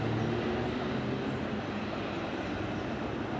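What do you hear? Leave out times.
Class 73 electro-diesel locomotive running on its diesel engine as it moves away down the line.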